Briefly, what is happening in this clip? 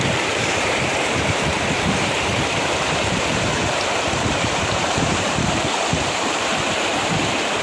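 Shallow river rushing over rocks in steady rapids.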